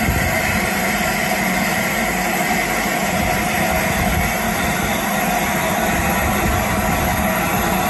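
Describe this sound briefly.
LNER A4 steam locomotive 60007 Sir Nigel Gresley hissing steam steadily.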